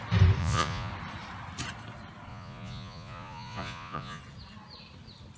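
Kitchen knife chopping herb leaves on a round wooden chopping block: one heavy thump about half a second in, then a few sparse sharp taps of the blade on the wood.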